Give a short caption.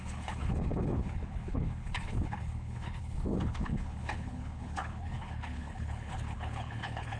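Tata Hitachi Zaxis 33U mini excavator's diesel engine running steadily under load.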